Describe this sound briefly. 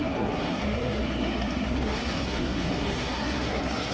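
Diesel freight locomotive's horn blowing long blasts as it approaches a grade crossing.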